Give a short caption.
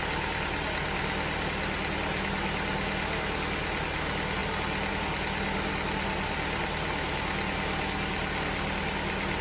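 Band sawmill running steadily with no cut under way: the machine's drive and blade give a constant mechanical noise with a few steady tones.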